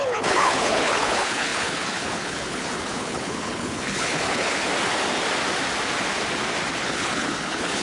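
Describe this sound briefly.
Small waves washing onto a sandy beach.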